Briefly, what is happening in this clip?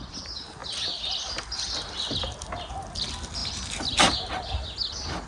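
Scattered clicks and knocks of hands, knife and long metal skewers handling food on a wooden table as raw potatoes and lamb ribs are pushed onto the skewers. Birds chirp in the background.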